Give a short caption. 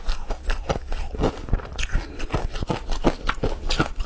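Ice chunks coated in matcha powder being bitten and chewed: loud, continuous crunching, a dense run of crisp cracks and crackles.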